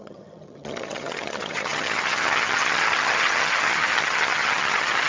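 Large crowd applauding. The clapping starts about half a second in, swells and settles into a steady roar of hand claps.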